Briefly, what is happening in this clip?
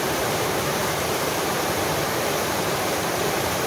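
Stream water rushing over a rock ledge into white water, close up: a steady, unbroken rush.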